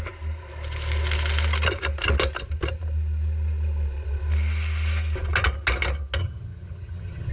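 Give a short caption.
Tractor engine running under way, heard close to its vertical exhaust stack, with a heavy low rumble and rattling clatter.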